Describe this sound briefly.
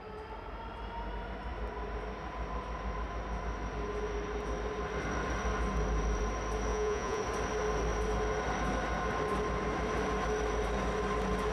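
Norfolk Southern freight train led by an EMD SD60 diesel locomotive passing, with a low engine rumble under long, steady wheel squeal from the curved track.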